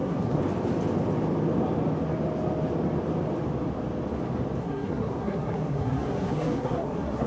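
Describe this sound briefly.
Steady engine and road rumble heard from inside a moving city bus, with faint steady engine tones running through it.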